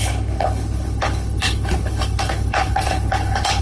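Metal spoon tapping and scraping inside a plastic jug: a string of sharp, irregular clicks, sparse at first and coming faster in the second half.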